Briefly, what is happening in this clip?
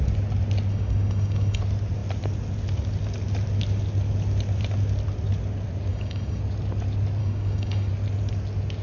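Crayfish (spiny lobster) halves sizzling on a braai grid over coals as butter is brushed on, with small crackles over a steady low hum.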